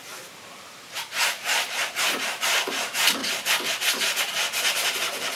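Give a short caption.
Bristle brush scrubbing oil paint onto a stretched canvas: long stretches of rapid, scratchy back-and-forth strokes with quieter pauses between, and a few soft knocks in the pauses.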